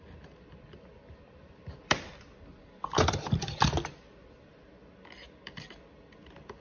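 A sharp click about one and a half seconds in, then a cluster of clicks and rattles a second later and a few faint ticks near the end: a chainsaw's throttle lever being compressed and popped up out of its bracket in the handle.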